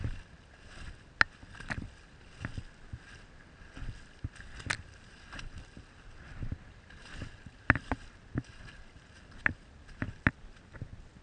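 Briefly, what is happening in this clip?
Raindrops tapping irregularly on the camera housing as sharp clicks, over low knocks and water sloshing.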